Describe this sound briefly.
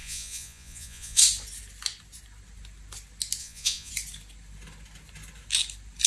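Bosch multitool being handled and its file got out: a few scattered metal clicks and short scrapes.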